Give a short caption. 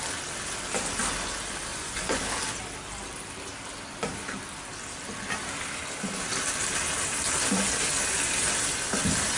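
Cabbage, carrots and green beans sizzling in a frying pan as a wooden spatula stirs and scrapes through them.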